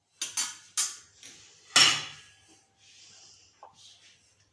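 A metal spatula knocking and scraping against a kadhai of curry gravy: a few sharp clinks in the first two seconds, the loudest about two seconds in, then faint scraping and a last light tap.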